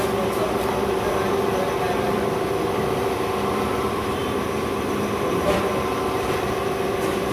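Steady motor hum with a constant pitched drone, unchanging throughout. A few faint wet squishes as bare hands knead raw chicken into a thick yogurt marinade.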